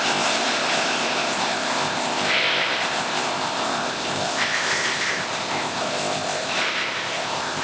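Commercial popcorn machine running: a steady mechanical rumble with a faint steady hum, and a few brief hissy surges.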